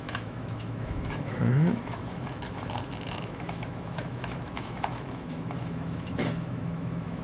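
Small clicks and taps of a plastic action figure's joints and feet as it is handled and set on a cutting mat, over a steady low hum; one sharper click late on.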